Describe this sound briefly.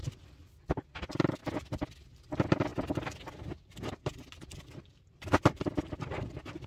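Soft shortcrust dough being pressed and patted by gloved hands into a glass baking dish.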